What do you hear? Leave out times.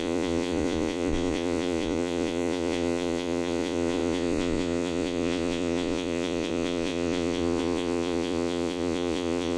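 Portable milking machine running steadily, its vacuum pump motor giving a constant hum with a fast, even ticking over it, while the teat cups milk the cow.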